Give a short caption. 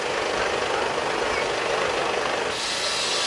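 Truck-mounted hydraulic loader crane at work lifting a load.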